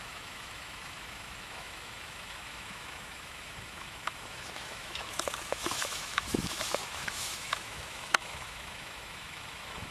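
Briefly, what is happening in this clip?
Steady rushing noise of a large chemical train fire burning at a distance.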